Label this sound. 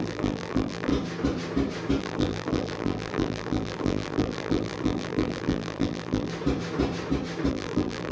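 hot-bulb engine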